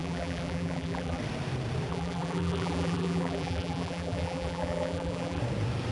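Engines of full-size demolition derby cars running and revving, their pitch rising and falling through the middle.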